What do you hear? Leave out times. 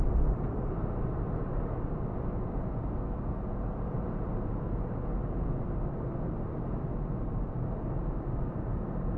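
Vehicle driving along a city road, heard from inside the cab: a steady engine and road rumble.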